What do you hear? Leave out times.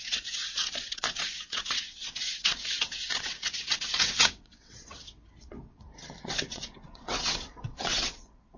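Scissors cutting along a drawn line: a dense run of quick snips.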